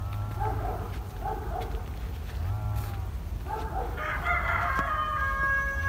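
Rooster crowing: a long, loud crow that starts about four seconds in and is held level, with shorter calls before it.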